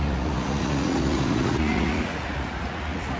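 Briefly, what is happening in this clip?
Road traffic noise.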